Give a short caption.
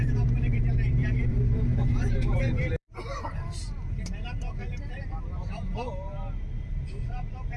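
Engine and road rumble heard from inside a moving vehicle: a loud, steady low rumble with an engine hum, and people talking now and then.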